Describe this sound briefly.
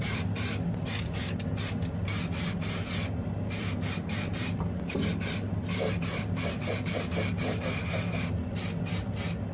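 Aerosol spray can of primer hissing in many short bursts, with a few longer sprays, as coats of primer go onto the metal parts. A steady low hum runs underneath, and there are two knocks.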